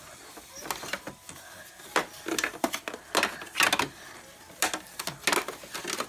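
Hard plastic parts of a PJ Masks HQ toy playset knocking and clicking as they are handled and fitted together: an irregular string of sharp taps and clacks, about ten in all.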